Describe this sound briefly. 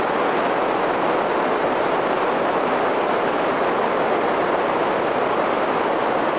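Steady wind rush and road noise over a roof-mounted camcorder's microphone on a car driving at speed, an even hiss with no engine note coming through.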